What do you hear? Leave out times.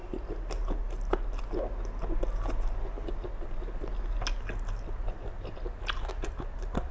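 Close-miked eating of a bowl of noodle soup.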